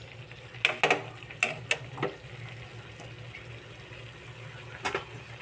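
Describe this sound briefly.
Pork in sauce simmering steadily in a nonstick frying pan.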